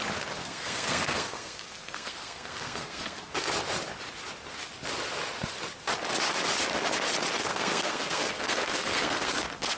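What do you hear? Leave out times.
Waterproof tarp fabric rustling and crinkling as it is gathered, shaken and packed away.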